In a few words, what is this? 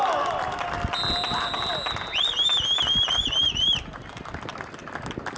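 whistle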